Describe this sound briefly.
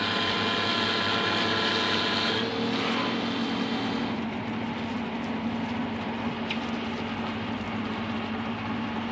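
Engine-driven pipe-bending machine running as a steel pipe is bent.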